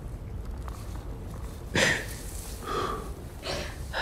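A person's breathy gasps, three short ones in the second half, the first the loudest.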